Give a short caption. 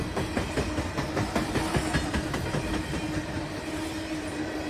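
Freight train of open-top gondola cars rolling past at speed: steel wheels clattering on the rails over a steady hum.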